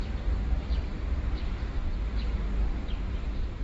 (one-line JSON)
{"title": "Yuanshan Park, Yuanshan Township - in the Park", "date": "2014-07-22 11:55:00", "description": "in the Park, Quiet park, Birds singing\nSony PCM D50+ Soundman OKM II", "latitude": "24.75", "longitude": "121.72", "altitude": "22", "timezone": "Asia/Taipei"}